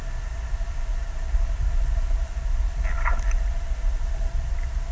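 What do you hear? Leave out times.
Steady low underwater rumble picked up by an underwater camera.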